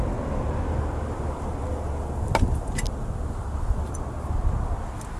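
A steady low mechanical rumble, with two short sharp clicks a little before the middle.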